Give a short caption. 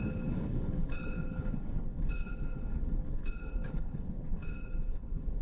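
Narrow-gauge steam tank locomotive 99 2323 (DR class 99.32) running slowly.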